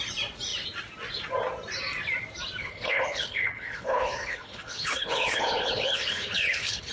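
Many small wild birds chirping and singing, quick high notes overlapping throughout, with a run of repeated looping notes in the second half. A few lower calls and two sharp clicks about five seconds in.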